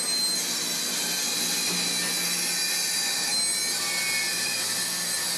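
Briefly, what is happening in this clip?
Wire-spooling machine running as it winds metal wire onto a take-up spool.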